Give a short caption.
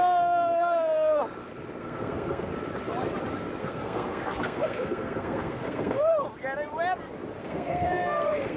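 Wind buffeting the phone's microphone and water rushing past a banana boat being towed at speed, a steady loud noise.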